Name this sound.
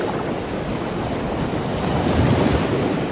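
ocean surf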